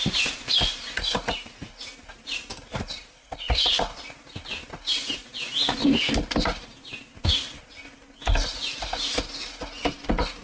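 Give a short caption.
Typing on a computer keyboard: irregular runs of quick key clicks.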